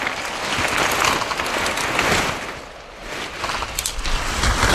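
Dry pine needles and brush crackling and rustling as a player in a ghillie suit shifts in his hide, with a sharp click about three and a half seconds in.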